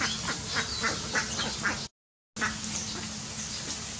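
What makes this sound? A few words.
duck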